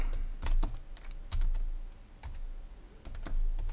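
Typing on a computer keyboard: scattered keystrokes in short uneven runs, with gaps between them.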